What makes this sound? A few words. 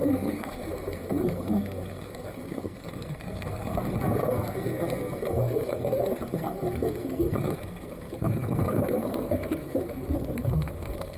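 scuba bubbles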